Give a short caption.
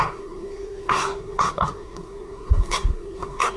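Kitchen knife chopping raw peeled shrimp on a wooden cutting board: irregular knocks of the blade against the board, some in quick pairs, over a steady faint hum.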